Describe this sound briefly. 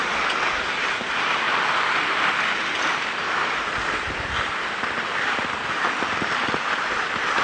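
Skis sliding over groomed snow while being towed up a platter lift: a steady hiss.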